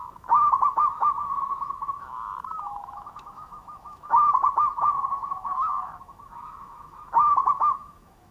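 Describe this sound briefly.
Zebra dove (perkutut) cooing.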